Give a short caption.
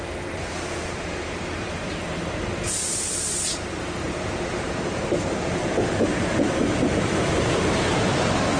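DB ICE high-speed electric train pulling slowly into the platform, its running noise growing as the front draws level.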